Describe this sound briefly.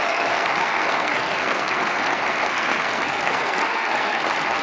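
Large theatre audience applauding steadily, a dense unbroken clapping.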